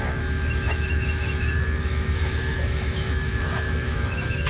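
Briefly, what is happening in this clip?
Corded electric animal clippers running with a steady hum while shearing a Nigerian dwarf goat's coat.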